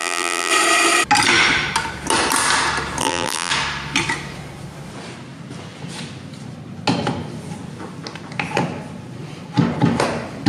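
Espresso grinder motor running with a steady whine and cutting off about a second in. It is followed by a run of sharp metallic clicks and knocks, then a few quieter knocks, from the grinder and coffee gear being handled.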